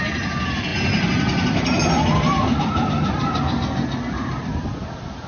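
Big Thunder Mountain Railroad mine-train roller coaster running along its track and past, growing louder to a peak about two seconds in and then fading, with riders' voices shouting over it.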